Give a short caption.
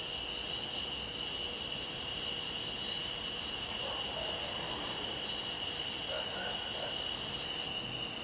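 Night chorus of crickets: a steady, high-pitched trill that carries on without a break.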